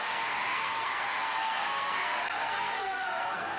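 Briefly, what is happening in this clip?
A dense crowd of fans cheering and shouting, loud and unbroken.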